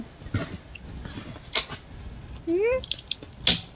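Two sharp clicks, about two seconds apart, with a short rising voice sound between them.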